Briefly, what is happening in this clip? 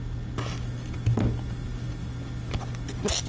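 Pokémon trading cards and their pack wrapping being handled: a series of short, quiet rustles and crinkles.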